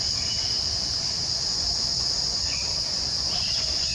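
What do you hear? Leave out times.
Steady high-pitched insect chorus, with a few scattered bird calls.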